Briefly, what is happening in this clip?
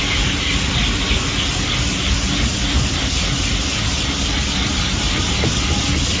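Dual-action sander running steadily, its abrasive disc scuffing over body filler on a car door panel as it sands back guide coat with P180 paper, together with the rush of its dust-extraction hose.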